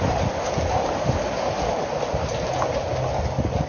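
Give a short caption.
Rain pouring down in a steady hiss that slowly grows quieter.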